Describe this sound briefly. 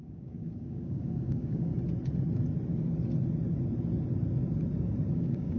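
Steady low roar of jet engines and rushing air heard inside an airliner's cabin in flight.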